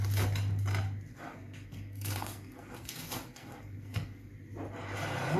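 A knife cutting through a crisp-crusted harcha, the Moroccan semolina flatbread, on a plate: a string of short crackles and clicks as the blade breaks the crust and meets the plate. A steady low hum stops about half a second in.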